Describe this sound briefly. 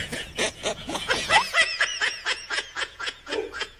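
Laughter in quick, repeated, high-pitched bursts throughout.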